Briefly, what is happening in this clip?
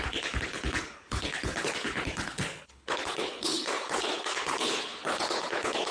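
Tap shoes striking a hard dance-studio floor in fast, dense tap-dance rhythms, with a few brief pauses.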